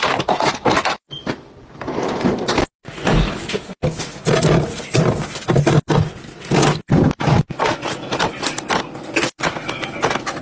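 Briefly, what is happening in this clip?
Snacks and drinks being restocked into fridge drawers and clear plastic bins: a quick, irregular run of clicks, taps and knocks as plastic cups, bottles and packets are set down and slid into place, with two short breaks.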